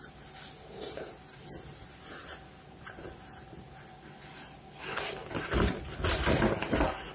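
Paper rustling and crinkling as a folded card and a printed sheet are handled and opened out, with a louder flurry of crinkles a little past halfway.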